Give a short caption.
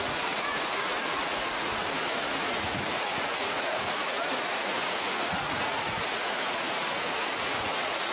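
Steady rush of flowing water from a stream, an even hiss that never lets up.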